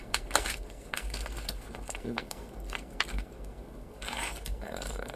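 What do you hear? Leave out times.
Foil-laminate MRE ration pouch crinkling and tearing as it is opened by hand and crackers are slid out, in scattered clusters of rustles and clicks.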